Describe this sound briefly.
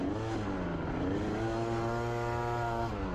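Dirt bike engine being ridden hard on a trail, revving up and backing off over and over.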